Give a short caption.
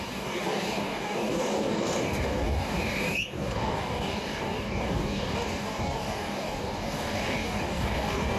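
Class 66 diesel locomotive passing with its train.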